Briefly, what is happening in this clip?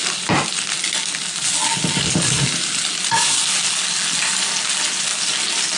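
Eggs sizzling as they fry in a non-stick pan on a small portable gas stove. A slotted metal spatula scrapes and knocks against the pan now and then.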